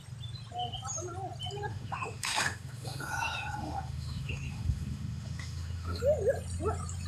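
River water gurgling and lapping close to the microphone around a person wading neck-deep, over a low steady rumble of the flowing river. A single sharp click about two and a half seconds in.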